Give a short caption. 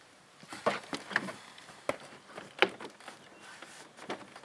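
Plastic retaining clips of a pickup's inside door panel popping loose as the panel is pulled off the door by hand, heard as irregular sharp clicks and knocks with scraping and rustling of the plastic panel between them.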